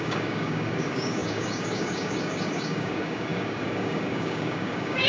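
Pet green parakeet calling: a quick run of about eight faint, high, falling chirps, then near the end one loud rising call about half a second long. A sharp click comes right at the start.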